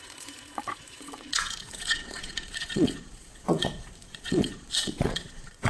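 A person sipping cola through a straw: a series of short sips and swallows, with a loud breathy exhale near the end.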